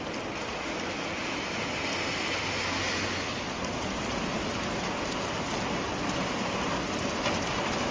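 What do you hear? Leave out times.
Heavy rain pouring onto a waterlogged road, a steady hiss of falling water.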